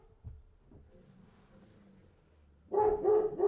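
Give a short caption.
A dog barking: one bark.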